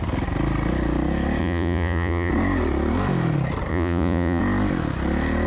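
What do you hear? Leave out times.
Suzuki dirt bike engine running hard as it is ridden, its pitch rising and dropping again and again as the throttle is opened and closed.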